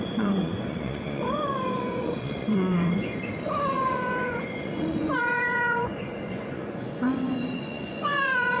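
A tabby cat meowing again and again, about one call a second. Longer, slightly falling meows alternate with short, low chirp-like calls.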